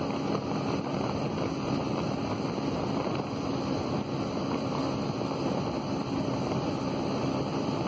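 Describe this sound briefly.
Bajaj Avenger 180's single-cylinder engine running steadily at high speed, around 110 km/h near its top speed, buried in heavy wind rush over the microphone.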